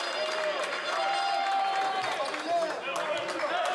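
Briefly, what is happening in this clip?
Basketball game sounds echoing in a large hall: sneakers squeaking on the hardwood court, the ball bouncing, and players' shouts.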